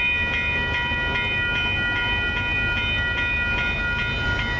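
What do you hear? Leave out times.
Railroad grade-crossing warning bell ringing continuously with a steady tone. Under it, the low rumble of an approaching Union Pacific freight train's diesel locomotive slowly grows louder.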